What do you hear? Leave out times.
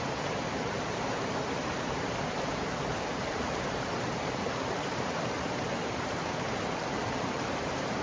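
Shallow creek water running steadily, an even rushing with no breaks.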